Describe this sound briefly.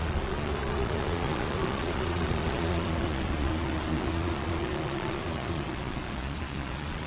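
Steady city traffic noise on a rain-soaked road: vehicle engines and tyres hissing on wet asphalt, mixed with the rain.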